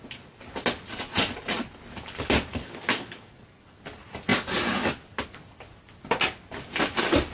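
Packing tape being picked at and peeled off a cardboard box, with irregular sharp clicks and crackles and a short rasping tear about four and a half seconds in. A quick run of clicks comes near the end as a flap of the box comes open.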